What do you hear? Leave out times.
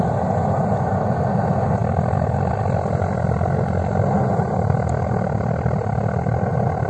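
Gas-cartridge blowtorch flame burning steadily on a low setting under a frying pan, a continuous even rushing noise that does not change.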